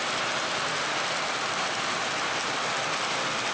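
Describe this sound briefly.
Steady rolling hiss and rumble of O-gauge model train cars, loaded coal hoppers, running on three-rail track. The level holds even as the last car clears the spot.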